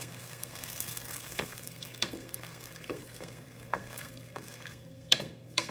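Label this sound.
sizzling pot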